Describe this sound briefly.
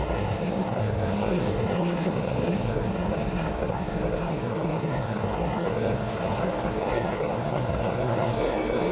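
Miami-Dade Metrorail car running at speed on the elevated track, heard from inside the car.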